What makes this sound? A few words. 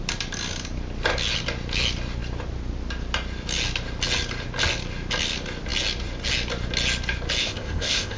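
ratchet wrench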